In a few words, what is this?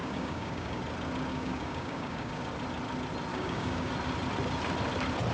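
gunshot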